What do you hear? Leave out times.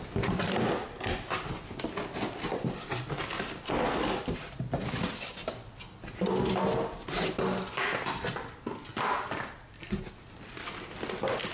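Duct tape being ripped off a cardboard box and the cardboard flaps pulled open, in a long run of irregular tearing, crackling and thudding.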